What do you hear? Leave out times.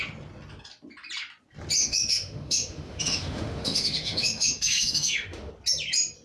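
A flock of budgerigars chirping.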